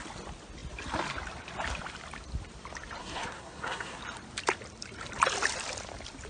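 Kayak paddle dipping into calm water, with light splashes and drips at irregular intervals.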